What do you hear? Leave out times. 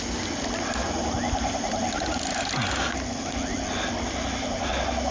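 Night chorus of insects and frogs.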